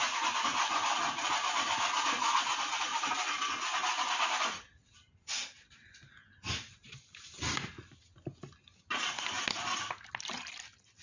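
Spray gun hissing steadily for about five seconds as it sprays a coating onto a ceiling, then in shorter bursts switched on and off.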